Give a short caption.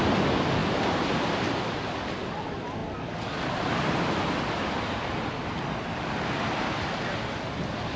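Small sea waves breaking and washing up a pebbly beach.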